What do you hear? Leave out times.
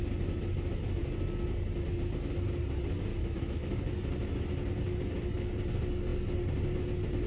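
Heavy diesel earthmoving machinery running steadily with a deep rumble.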